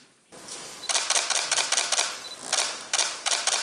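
Several camera shutters firing in quick, overlapping bursts, starting about a second in, with a short pause around the middle.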